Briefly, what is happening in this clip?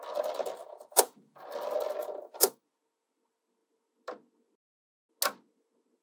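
Small magnetic balls handled and placed.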